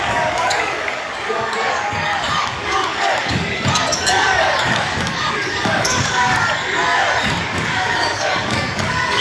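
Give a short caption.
Basketball game in a gym: many crowd voices talking and shouting over each other, with a basketball bouncing on the court floor underneath, in a large echoing hall.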